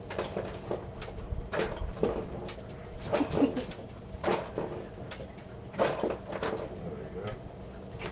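Irregular clicks, knocks and short scrapes, about a dozen spread unevenly, as a container of mushrooms is opened by hand.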